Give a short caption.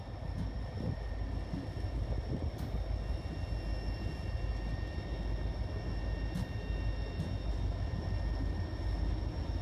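Two EMD SD40-2 diesel-electric locomotives, each with a turbocharged 16-cylinder two-stroke engine, running as they roll slowly past close by. The engines give a heavy, steady low rumble.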